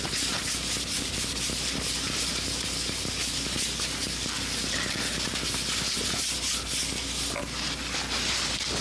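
A cloth rubbing and scrubbing on a bass guitar's gloss-finished body, wiping off sticker residue and solvent: a continuous scratchy swishing made of many quick, irregular strokes.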